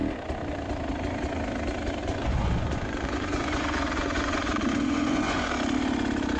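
Dirt bike engine running steadily at low revs, with one low thump about two seconds in.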